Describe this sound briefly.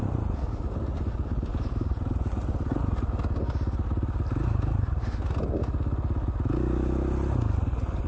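KTM 450 single-cylinder four-stroke dirt bike engine being ridden, its revs rising and falling over and over as the throttle is worked, with a few sharp knocks along the way.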